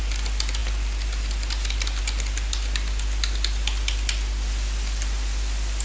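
Typing on a computer keyboard: a run of irregular key clicks as an email address and password are entered, stopping about four and a half seconds in, over a steady low hum.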